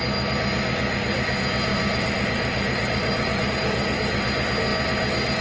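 Stadler FLIRT electric multiple unit passing slowly. It makes a steady rumble of wheels and running gear, with several steady whining tones from its traction equipment.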